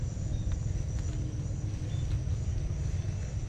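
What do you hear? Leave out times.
Insects chirring steadily in a high, rapidly pulsing tone, over a steady low rumble.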